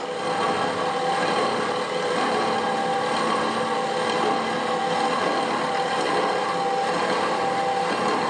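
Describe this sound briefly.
Milling machine with a toothed disc cutter cutting through metal bar stock on a 6 mm-deep pass, the motor holding a steady hum.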